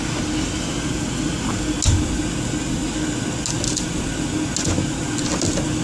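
A handful of short, light clicks and knocks, the loudest about two seconds in, as a Jack Russell terrier stands on its hind legs pawing and scrabbling at a wooden Adirondack chair and its cushion. A steady low background hum runs underneath.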